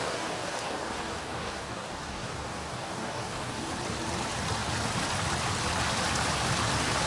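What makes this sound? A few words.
stream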